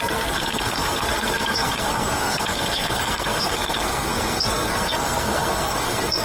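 Small songbirds at a seed feeder giving short, high chip notes every half-second or so, with a few brief bursts of rapid ticking in the first half; two chips near the end are the loudest.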